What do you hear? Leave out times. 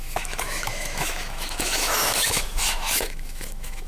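A small cosmetic bottle and its cardboard box being handled and put away.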